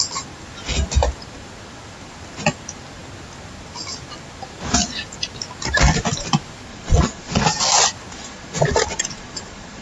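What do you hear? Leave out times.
Computer keyboard being typed on.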